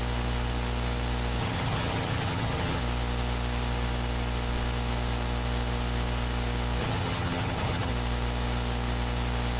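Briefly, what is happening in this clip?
Steady low electrical mains hum picked up by the recording microphone.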